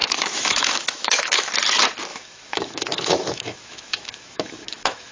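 Small plastic Lego pieces and a plastic bag being handled: rustling and crinkling with quick clicks and rattles. It is busiest over the first two seconds, comes again around three seconds in, and ends with a couple of single clicks.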